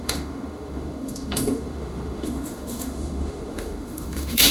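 Light clicks and taps of fingers handling a small clear plastic glitter container, then one loud sharp plastic snap near the end, the container's lid popping open.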